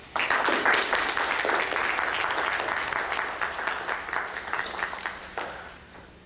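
Audience applauding: a couple of lone claps, then applause breaks out about half a second in and dies away about five and a half seconds in.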